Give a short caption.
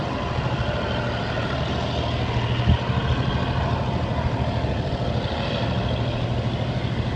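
Diesel locomotive engine idling steadily.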